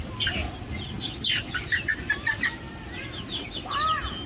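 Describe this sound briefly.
Chickens clucking.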